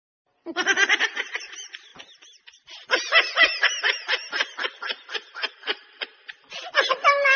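High-pitched laughter in quick repeated bursts starting about a second in, ending in a held, high squeal near the end.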